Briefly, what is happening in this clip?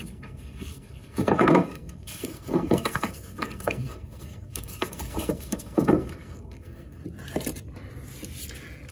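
Clunks and knocks as the old upper engine mount is worked loose and pulled out of the engine bay, with the coolant reservoir held aside, over a low steady hum.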